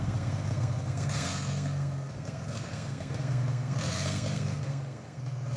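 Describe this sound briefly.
A 1944 Farmall A's four-cylinder engine running steadily.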